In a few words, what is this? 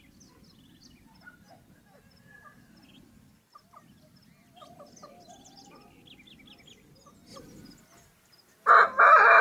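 rooster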